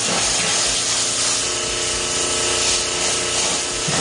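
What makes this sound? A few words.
pressure washer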